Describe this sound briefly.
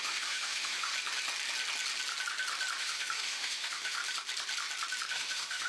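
Ice cubes rattling inside a Boston cocktail shaker that is being shaken hard.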